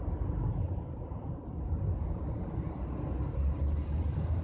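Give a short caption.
Wind buffeting the microphone.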